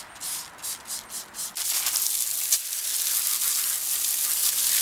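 A stiff brush scrubbing a soapy alloy car wheel in quick back-and-forth strokes, about four a second. About one and a half seconds in, a hose spray takes over with a steady hiss of water rinsing the wheel and tyre.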